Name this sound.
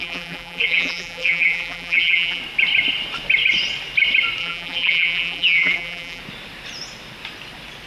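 animal call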